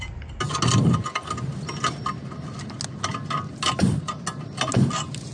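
Channel-lock pliers clicking and clinking against a rear brake caliper's spring as they grip and slip on it: irregular sharp metal ticks with a faint ring, the loudest about a second in and again about four seconds in.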